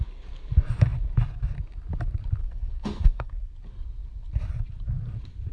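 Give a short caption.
Irregular thumps and knocks of footsteps on a hardwood floor, mixed with bumps from the camera being handled, over a low steady rumble.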